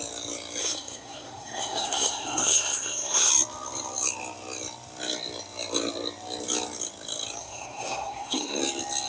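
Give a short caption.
Walk-behind power edger's small engine running under load as its blade cuts along a driveway edge, the engine speed wavering up and down. Sharp ticks and scrapes of grit and dirt striking the blade guard.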